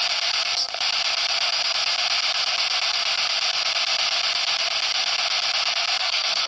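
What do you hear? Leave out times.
Loud, steady hiss of static.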